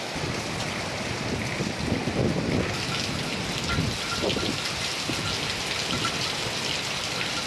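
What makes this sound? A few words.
rain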